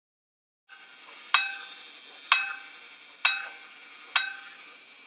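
Pocket-watch repeater striking its wire gong: four single, evenly spaced blows about a second apart, each ringing clearly and fading, the hour strikes of the repeat. A faint steady hiss starts just before the first blow.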